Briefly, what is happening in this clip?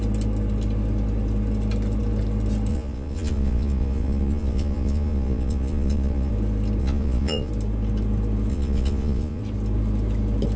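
A spoon stirring and scraping in a small glass bowl, with scattered light clinks, over a steady low hum.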